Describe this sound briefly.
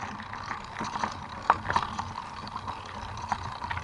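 Mountain bike rolling over a dirt and gravel trail: steady tyre noise on stones and leaves, with frequent clicks and rattles from the bike.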